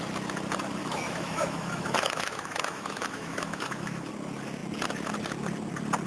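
Bicycle riding over concrete paving: a knobby tyre rolling, with rattles and clicks from the bike as it goes over bumps and joints, the loudest knocks about two and a half seconds in and near the end, over a steady low hum.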